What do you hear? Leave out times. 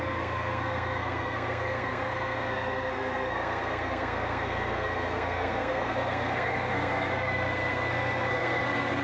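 Diesel shunting locomotive running as it approaches hauling passenger coaches, its engine a steady low drone that grows louder as it nears.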